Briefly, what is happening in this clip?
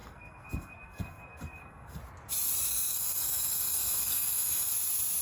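Aerosol spray-paint can spraying.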